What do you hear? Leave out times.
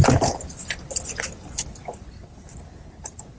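Paper rustling and pages being handled close to a lectern microphone: scattered small crinkles and clicks.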